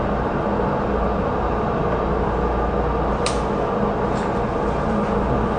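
Steady whir of bench test-instrument cooling fans, with a single sharp click about three and a half seconds in and short high beeps near the end as keys are pressed on a bench power supply's front panel.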